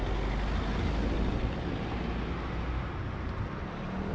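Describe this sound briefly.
City street traffic heard from a moving bicycle: a steady rush of road noise with motor vehicles passing.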